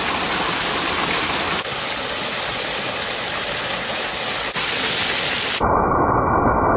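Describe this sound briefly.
Small waterfall splashing and rushing steadily over icy rock ledges.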